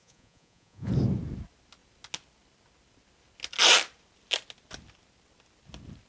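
Packing material being torn and pulled off a tightly wrapped parcel: a few separate rips and crinkles with handling knocks in between, the loudest rip about three and a half seconds in.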